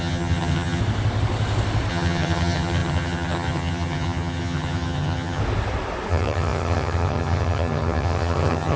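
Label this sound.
ocean waves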